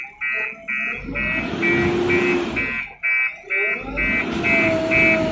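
JCB backhoe loader's reversing alarm beeping about twice a second over its diesel engine, whose pitch rises and falls as the revs change.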